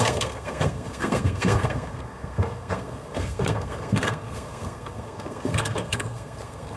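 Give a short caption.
Knocks, clunks and scraping of a metal diamond-plate truck toolbox being lifted and set down onto the pickup's bed rails.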